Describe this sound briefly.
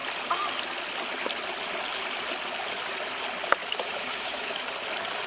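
Steady rush of flowing river water, with a few scattered sharp clicks.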